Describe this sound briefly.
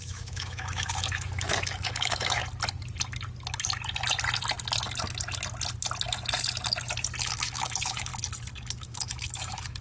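Clay slurry being poured through a fine mesh strainer and funnel, a thin stream trickling and dripping into watery clay in a plastic cooler, with small clicks and splashes throughout.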